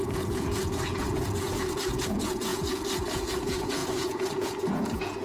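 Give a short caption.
Electric vegetable cutting machine running with a steady motor hum while its blades dice cooked carrots, with a fast, even ticking from the cutting and the cubes falling out of the chute.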